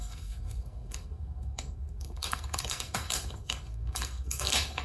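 Stiff plastic packaging crackling and clicking as fingers peel open a sealed trading-card repack. The clicks are irregular and grow busier and louder in the second half.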